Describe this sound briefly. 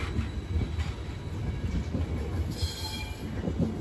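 Intercity passenger coaches rolling past with a steady rumble, their wheels squealing in short high-pitched bursts several times.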